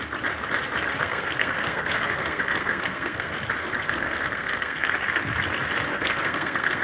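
Applause: a crowd clapping steadily, fading out near the end.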